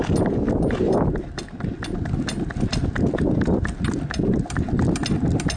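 Miniature horse's hooves clip-clopping fast on tarmac as it runs pulling a cart, a quick run of sharp hoof strikes over a steady low rumble.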